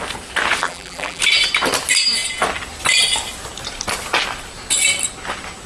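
Small metal objects clinking, four times, each with a short bright ring.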